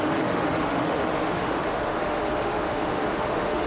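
Steady background hiss with a faint hum and no distinct events.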